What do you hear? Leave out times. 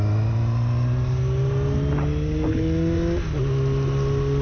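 Honda CBR600F4's inline-four engine heard from on board under way.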